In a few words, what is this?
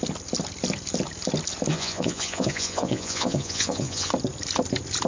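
water jug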